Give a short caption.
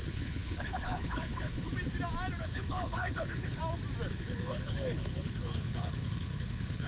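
Quad (ATV) engine idling with a steady low rumble throughout.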